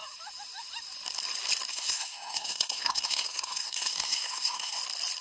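Waterfall's falling water: a loud, steady hiss with a crackle of splashes, growing louder about a second in. Faint voices are heard over it.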